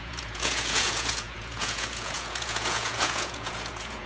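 Plastic packaging rustling and crinkling as it is handled, in irregular bursts, over a steady low hum.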